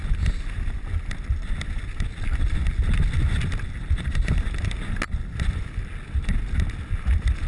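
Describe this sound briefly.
Mountain bike being ridden over a snowy forest trail: an uneven low rumble and rattle from the tyres and bike jolting over the snow, with wind on the microphone.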